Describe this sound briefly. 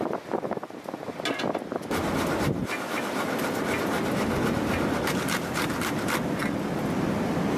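Food being grated by hand on a metal box grater: a long run of quick, rasping strokes.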